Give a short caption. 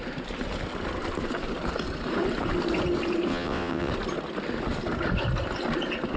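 Mountain bike riding down a rough dirt trail: continuous tyre and rolling noise with frequent sharp knocks and rattles from the bike over bumps.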